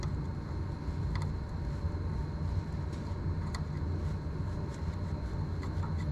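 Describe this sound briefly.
Steady low rumble with a faint high steady tone, and a few small scattered clicks as pins are fitted by hand into the Prusa XL 3D printer's tool dock.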